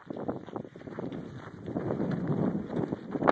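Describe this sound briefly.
Wind buffeting the microphone of a camera carried while running.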